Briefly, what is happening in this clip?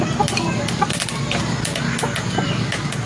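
Chopsticks clicking and tapping against a metal tray and bowl as stir-fried noodles are lifted and served, in irregular sharp clicks.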